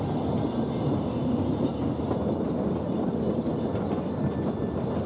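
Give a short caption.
Puffing Billy narrow-gauge steam train heard from inside an open-sided carriage: a steady rumble and clatter of the carriage wheels on the rails.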